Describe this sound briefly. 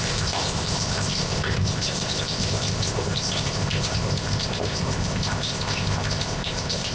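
Chopped garlic sizzling in hot olive oil in a wok, a steady crackle with many small pops.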